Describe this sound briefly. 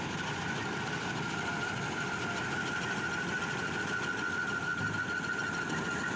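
Balkar combine harvester running as it cuts paddy.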